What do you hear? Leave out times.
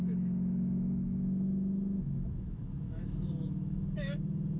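Car engine and road noise heard from inside the cabin while driving.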